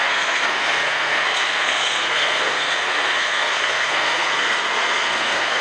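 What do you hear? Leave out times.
Automatic beer bottle washing machine running: a loud, steady mechanical clatter with a hiss.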